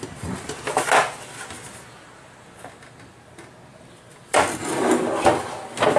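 Hard plastic speaker cabinet from a Semp plasma TV being handled and pulled apart on a bench, its screws already out: a few knocks and clacks, the loudest about a second in, then after a quiet spell a sudden clack and a run of plastic clattering and scraping near the end.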